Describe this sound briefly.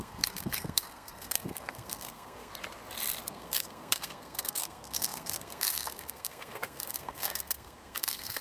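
Fingerboard rolling and grinding over rough concrete, its small wheels scraping along the gritty surface, with many sharp clacks as the deck is popped, lands and knocks against the concrete.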